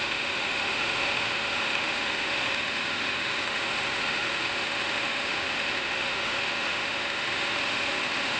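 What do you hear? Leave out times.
Makita 18V sub-compact brushless rotary hammer hammer-drilling a half-inch hole into solid concrete through a Bosch Speed Clean dust-extraction bit.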